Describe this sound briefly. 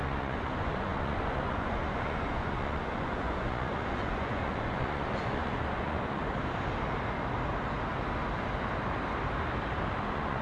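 Steady, deep urban rumble of engines and traffic, even in level throughout.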